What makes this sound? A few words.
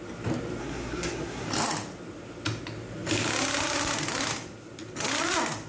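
impact wrench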